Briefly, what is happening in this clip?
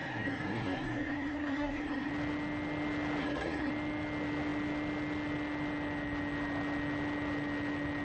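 Electric motor and propeller of a HobbyKing Sky Eye RC plane at cruise, heard from its onboard camera: a steady whine with air rushing past.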